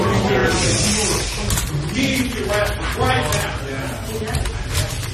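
Indistinct, muffled voices of several people talking over a steady hiss of background noise.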